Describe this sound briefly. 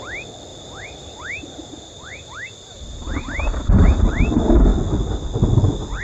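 Dusk chorus.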